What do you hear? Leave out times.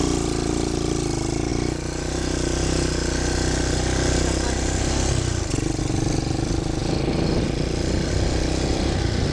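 ATV (four-wheeler) engine running while it is ridden along a rough dirt trail.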